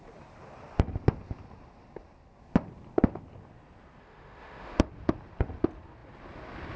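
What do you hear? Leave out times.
Fireworks going off: about fifteen sharp bangs at uneven intervals, some in quick pairs and triplets.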